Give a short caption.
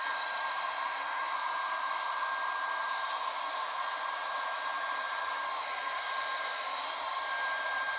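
Electric heat gun switched on.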